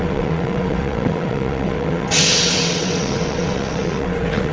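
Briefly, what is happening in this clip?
Steady hum inside an M7 commuter railcar restroom.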